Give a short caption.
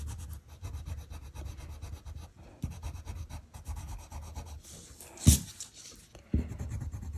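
Coloured pencil shading on paper: a soft, continuous scratching of quick back-and-forth strokes.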